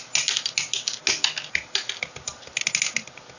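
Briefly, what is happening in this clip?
Plastic model kit parts being clipped off their sprues and snapped together.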